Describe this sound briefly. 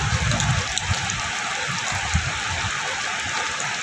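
Heavy rain falling in a steady hiss.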